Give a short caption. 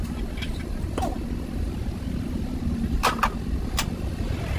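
About a dozen sharp, separate metal clanks and knocks as a truck wheel hub, its bearings and hand tools are handled on a steel tray and around the axle, over a low steady rumble.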